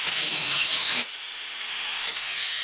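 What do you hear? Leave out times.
Handheld electric power tool with a metal-cutting disc trimming the sheet-metal roof edge of a vent opening.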